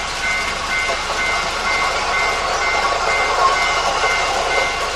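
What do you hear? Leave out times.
N-gauge model train running on the layout track: a steady whirring of the locomotive's small motor and wheels.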